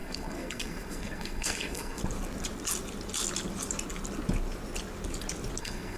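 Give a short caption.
Close-up eating sounds.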